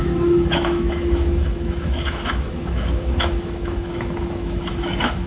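Scattered light clicks and scratches of a cat's claws and teeth working at a string and the edge of a cardboard puzzle box, over a steady faint hum that stops near the end.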